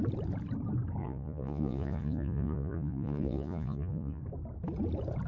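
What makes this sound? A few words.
water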